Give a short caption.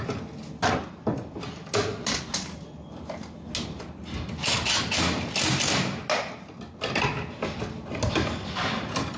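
Irregular clicks, snaps and knocks of hand tools and copper electrical wire being worked at a metal electrical box, as the wiring for an outlet is made up.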